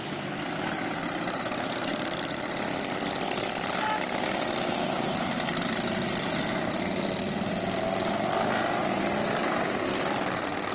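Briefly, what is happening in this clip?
A procession of motorcycles riding past one after another. Their engines overlap in a continuous loud drone, with pitch rising as riders accelerate away.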